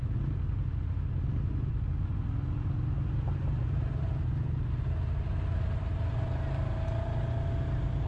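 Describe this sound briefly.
Off-road side-by-side engines running at low trail speed: a steady low drone.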